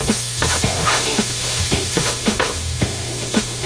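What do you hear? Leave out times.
Wooden spatula stirring and scraping diced potatoes, carrots and ground beef in a metal frying pan, with frequent clicks and scrapes over a steady sizzle of frying.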